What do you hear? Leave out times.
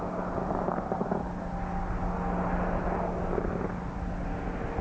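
Military aircraft flying past the airfield.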